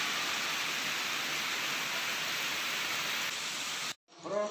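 Heavy downpour, a steady hiss of rain with water pouring off the roof eaves and splashing onto the wet ground. It cuts off abruptly near the end, and a voice follows.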